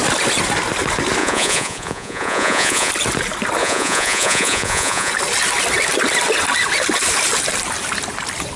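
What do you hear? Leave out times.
Splashing and crackling rustle as a hooked snakehead is hauled in through weedy water and onto the bank.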